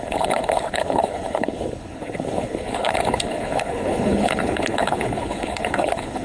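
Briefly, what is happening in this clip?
Irregular knocking, clicking and rubbing from a GoPro Hero 2 in its housing, strapped to a dog's back on a loose mount and jostled and brushed by the dog's fur as it moves through snow.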